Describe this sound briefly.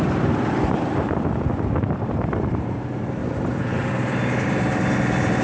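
Claas Dominator combine harvester running while harvesting grain: a loud, steady drone of engine and threshing machinery.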